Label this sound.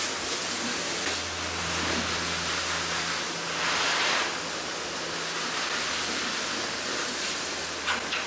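hose spray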